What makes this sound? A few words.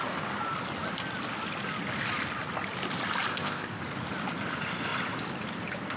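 sea waves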